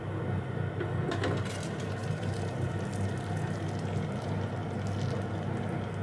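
Water simmering and steaming under a pan on a cooktop, with a steady low hum, and a short clink about a second in as the glass pan lid is lifted.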